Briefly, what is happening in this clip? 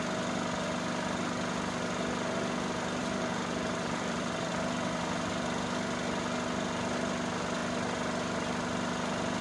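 Cine film projector running: a steady mechanical hum and whirr of its motor and fan, unchanging throughout.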